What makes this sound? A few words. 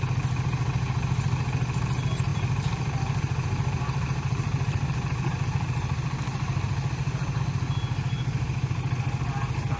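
truck engine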